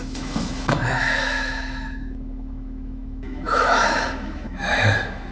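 A man breathing hard after exertion, several heavy gasping breaths about a second apart as he catches his breath.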